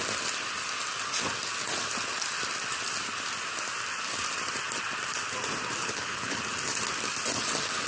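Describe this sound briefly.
Meat sizzling on a wire grill over hot charcoal.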